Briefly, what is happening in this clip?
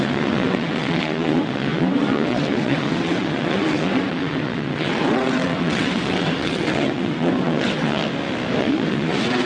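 Several four-stroke motocross bikes running on a dirt supercross track, their engines revving up and dropping off over and over as the riders accelerate, shift and roll off through turns and jumps.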